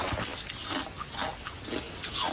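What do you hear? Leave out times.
Icicles being bitten and chewed: a dense, irregular run of sharp crunches and cracks as hard ice breaks between the teeth.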